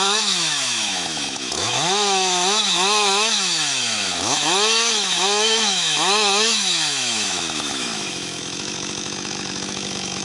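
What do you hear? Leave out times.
Husqvarna 562XP two-stroke chainsaw bucking a fallen log.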